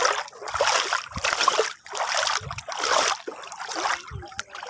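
Feet wading through shallow seawater, a splash with each step, about six steps in a row.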